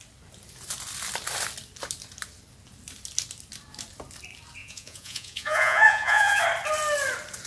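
A rooster crows once, about five and a half seconds in: a call of about two seconds whose last note falls in pitch. A brief rustling noise comes earlier, near the second second.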